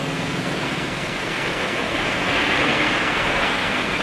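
A steady rushing noise that grows brighter and a little louder about two seconds in.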